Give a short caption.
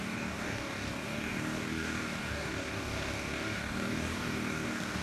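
Small engine of a hydraulic rescue-tool power pack running steadily.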